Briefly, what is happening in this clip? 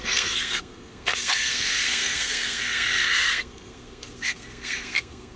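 Foam packing insert rubbing and scraping against the box as it is pulled out: a short scrape.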